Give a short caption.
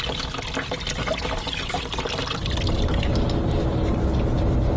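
Gloved hands rubbing rust off the metal beater blades of an antique rotary egg beater under a running tap: scratchy rubbing and small scrapes over the steady sound of flowing water.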